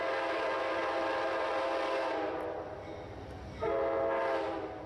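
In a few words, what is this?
passenger train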